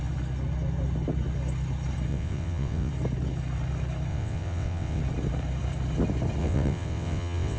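Rice combine harvester's diesel engine running steadily under load as the machine cuts standing rice, a constant low hum.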